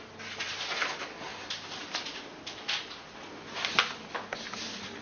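Loose sheets of paper rustling and crackling as they are shuffled and turned by hand, in irregular bursts, with a sharper click about four seconds in.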